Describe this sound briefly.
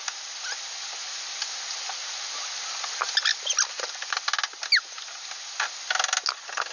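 Small scratching, crackling and clicking from hands twisting and handling thin insulated wire to splice it, over a steady hiss.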